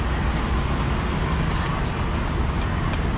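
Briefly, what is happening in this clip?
Cleaver chopping meat on a wooden block.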